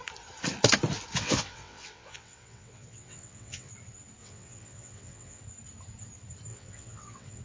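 A quick run of loud knocks and thumps on the wooden boat's fish hold between a half and one and a half seconds in. After that comes a steady high insect chirring, with a low steady hum underneath.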